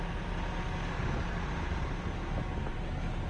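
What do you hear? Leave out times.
Heavy diesel engines running steadily as a dump truck tips asphalt into an asphalt paver, a loud, even low rumble.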